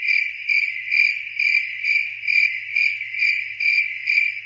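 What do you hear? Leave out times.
Insect chirping.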